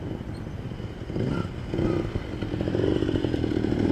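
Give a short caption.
Trials motorcycle engine revving in short bursts as it is ridden over rocks, growing louder as it comes closer.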